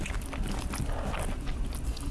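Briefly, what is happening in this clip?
Close-miked eating sounds: wet chewing and slurping of noodles under melted cheese, a dense run of short, sticky mouth clicks.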